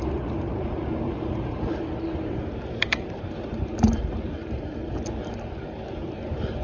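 Bicycle rolling along a tarmac street: steady tyre and wind noise, with two sharp clicks about two and a half seconds in and a knock a second later.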